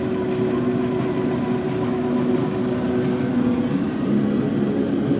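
Truck engine running steadily, heard from inside the cab, its note shifting a little about four seconds in.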